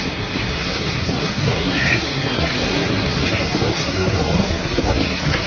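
Wind blowing on the microphone, a steady low rumble, with faint voices of people in the background.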